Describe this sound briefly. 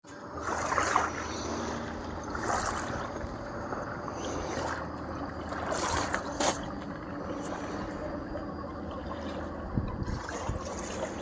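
Small waves lapping and splashing against a gravel riverbank in irregular surges.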